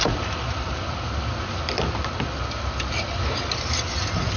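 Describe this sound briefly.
A few faint clicks and taps as a thin homemade wire dipstick is handled and drawn out of the CVT fill tube, over a low steady hum.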